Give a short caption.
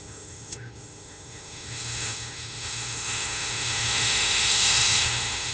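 Airbrush spraying paint through a stencil at about 20 PSI.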